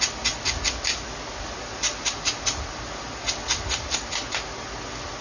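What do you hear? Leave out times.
Small ink pad dabbed against the edges of a paper cutout to ink them: runs of light, quick taps in several clusters.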